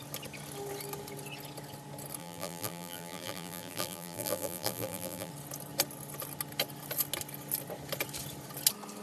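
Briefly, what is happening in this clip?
Small metal nuts, bolts and plastic Meccano parts clicking and clinking as a model is unscrewed and pulled apart by hand with an Allen key, over a steady low hum.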